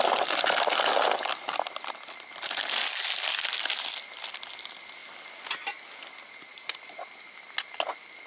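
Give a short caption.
Clear plastic bag of dumplings crinkling as it is handled and opened, in repeated bursts with small clicks and rustles.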